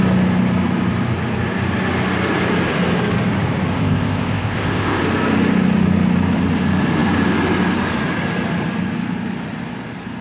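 Class 220 Voyager diesel multiple unit pulling away from the platform, its underfloor diesel engines running with a steady low hum. It swells near the start and again about five and a half seconds in, then fades away near the end.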